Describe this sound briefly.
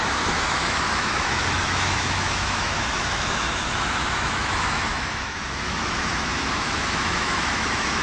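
Steady road traffic noise from a queue of slow-moving cars in a jam, with no single vehicle standing out.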